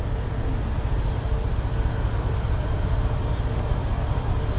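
Steady deep rumble with a faint pulsing hum above it, and a couple of faint, high, falling chirps.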